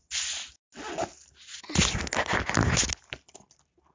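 Stiff clear plastic rustling and crinkling as it is handled close to the microphone. It comes in bursts, a short one about half a second in and a louder one lasting about a second from two seconds in, then it falls quiet.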